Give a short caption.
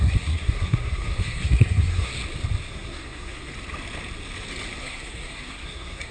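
Open-air seaside ambience.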